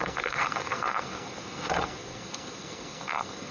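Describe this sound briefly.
Hands fitting a ribbon cable and plastic plugs to a projector's circuit board: scattered sharp clicks and short rustles over a steady hiss.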